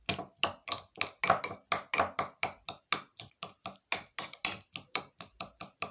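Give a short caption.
Metal spoon clinking and tapping against a small glass bowl while mashing avocado.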